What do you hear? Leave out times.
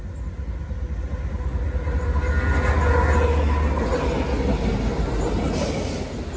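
Freight train led by two BNSF diesel locomotives approaching and passing.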